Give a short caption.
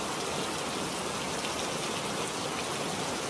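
Rain falling steadily, an even hiss with no breaks.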